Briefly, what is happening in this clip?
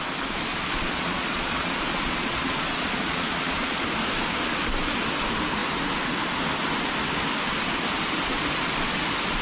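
Waterfall rushing: a steady, dense roar of falling water.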